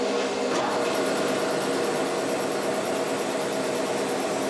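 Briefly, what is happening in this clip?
Vapor blasting cabinet blasting brake caliper slide pins and bolts in two long blasts.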